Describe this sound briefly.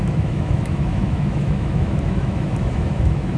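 Steady low rumble inside the cabin of an Airbus A321-200 taxiing: the jet engines at idle and the rolling aircraft heard through the fuselage.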